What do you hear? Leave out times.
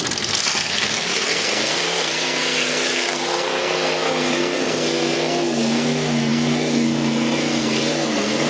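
A lifted pickup truck's engine pulling hard through a mud bog pit, its pitch rising and falling over and over as the driver works the throttle.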